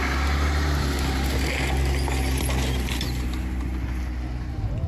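A Jeep four-wheel drive towing an off-road caravan rolls slowly past on a dirt bush track, its engine running with a steady low hum. Tyres crunch over gravel and twigs, with a few sharp clicks near the middle.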